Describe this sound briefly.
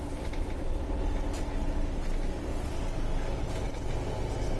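MAN Lion's City NG313 articulated city bus running on its route, heard from inside the passenger cabin: a steady low engine and drivetrain rumble.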